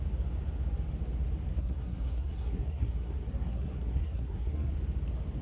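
City street ambience, mostly a steady low rumble with a faint wash of street noise over it and no distinct events.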